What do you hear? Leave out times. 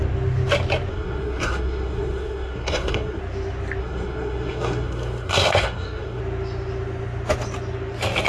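Loose bundles of enamelled copper winding wire dropped one by one into a plastic scale bowl: a series of rustling, clattering impacts, about eight in all.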